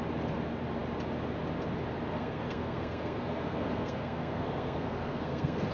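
Hino truck's diesel engine running steadily with tyre and road noise, heard inside the cab at expressway cruising speed, with a short knock near the end.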